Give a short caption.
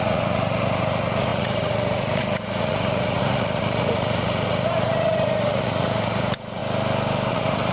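Engine of an Ariens rear-engine riding lawnmower running steadily as the mower drives along in a wheelie with its front wheels off the ground.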